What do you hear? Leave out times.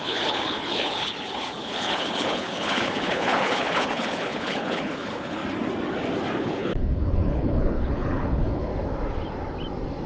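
AIDC F-CK-1 Ching-kuo (IDF) fighter on approach, its twin turbofan engines giving a steady high whine with a slowly falling tone.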